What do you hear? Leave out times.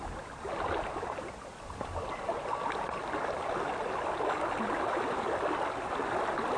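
Shallow forest stream running and sloshing.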